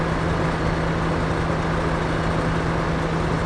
Av. 5 de Outubro, Torres Vedras, Portugal - Train heading south.
Train heading south on a windy Saturday morning. TASCAM DR-40X recorder on A-B setup.